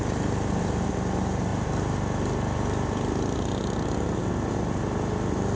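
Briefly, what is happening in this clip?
Lawn tractor engine running steadily at an even speed while driving along.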